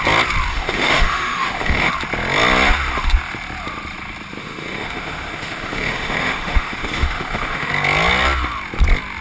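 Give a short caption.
Trials motorcycle engine picking its way over a rocky section, revved up and dropped back again and again as the rider works the throttle, with knocks from the bike over the rocks and low wind rumble on the helmet-mounted microphone.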